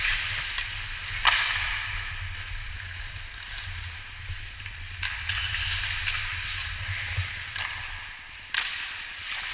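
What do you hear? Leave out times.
Ice hockey skates scraping and carving on the ice in swells.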